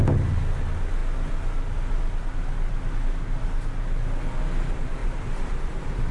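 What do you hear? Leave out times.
Wind buffeting the microphone on the open deck of a ferry at sea: a loud, steady rush over a low rumble.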